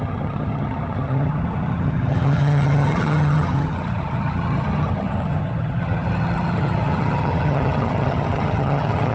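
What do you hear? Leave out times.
Engines running as an Audi A8 quattro's 4.2 V8 tows a semi truck on ice: a steady drone.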